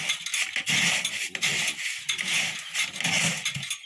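A cow being hand-milked: milk squirting into a pail in a steady rhythm, about two squirts a second.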